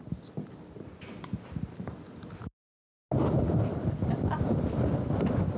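Microphone handling noise: faint scattered knocks, then the sound cuts out completely for about half a second. When it returns, a louder stretch of dense rumbling, rustling and knocking runs on, as a handheld microphone is taken up for an audience question.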